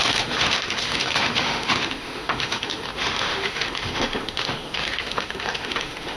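Plastic Ziploc bag crinkling and rustling as hands open it and reach in for the marinated roast, in quick irregular crackles that are loudest at the start.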